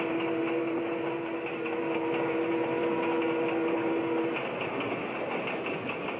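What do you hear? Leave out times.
A train running with a steady rumble, its horn sounding two long chord blasts.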